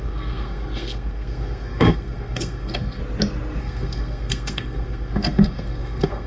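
Light clicks and taps of small parts being handled and fitted on a Mahlkönig E65 grinder motor's gear assembly, with one sharper knock about one and a half seconds in, over a steady low hum.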